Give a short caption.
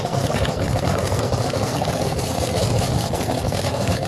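Small gas engine of lawn equipment running steadily.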